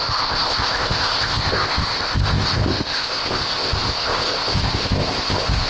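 A packed school of milkfish thrashing at the water's surface in a harvest net, a continuous churning and splashing with many small splashes and knocks.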